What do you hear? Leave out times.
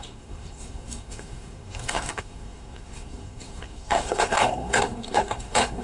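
Handling of a plastic cassette case and its paper insert card: scattered clicks, taps and short rustles.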